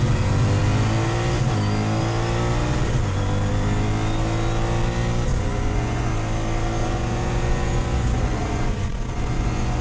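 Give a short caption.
Mosler race car's V8 engine heard from inside the cockpit, accelerating hard through several upshifts, the pitch climbing in each gear and dropping back at each shift.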